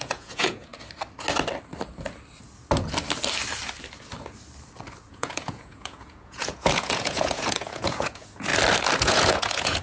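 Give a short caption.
Plastic and paper packaging crinkling and rustling as it is handled.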